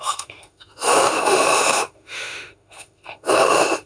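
A person slurping curry noodle soup, drawing air in with it. A long slurp of about a second comes first, then a short quieter one, and another strong slurp near the end, with small clicks between.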